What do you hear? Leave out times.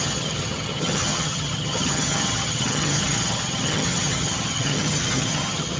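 Honda Supra X 125's single-cylinder four-stroke engine running just after first start-up following an overbore rebuild with an oversize piston and rings.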